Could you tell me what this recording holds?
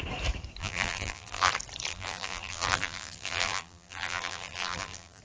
Fleshy Pasta Stirring Sounds
This meal of pasta with tomato sauce sounded fleshy, so I decided to record it. Sometimes you can hear the wooden spoon hit the pan. In the end, I even drop some of the past imitating a squish and a splash. Recorded using a phone and a lapel microphone.